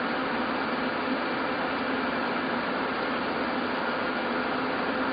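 Steady rushing ventilation noise of the International Space Station's cabin fans and life-support equipment, with a faint low hum, holding constant throughout.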